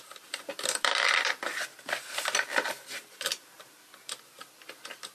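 A panel switch's threaded plastic body and nut being handled and screwed into a hole in a plastic ammo can. A sharp click about half a second in, then scattered small clicks and scraping that die away about halfway through.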